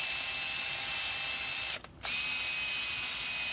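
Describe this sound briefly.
Cordless handheld vacuum running with a steady high motor whine as it sucks leftover brake parts cleaner out of an injector bore, so the engine will not hydrolock.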